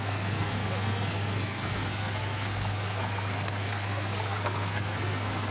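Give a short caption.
Water trickling and dripping, a steady hiss with scattered faint drips, over a low steady hum.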